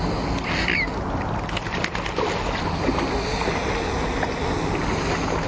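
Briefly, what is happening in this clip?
Steady outdoor background noise.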